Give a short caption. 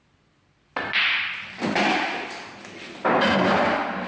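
A pool shot.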